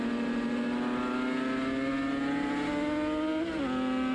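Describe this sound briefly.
Yamaha RD350 two-stroke parallel-twin engine in a Cagiva Mito motorcycle, ridden hard on a race track. The revs climb and fall again and again as the bike speeds up and slows.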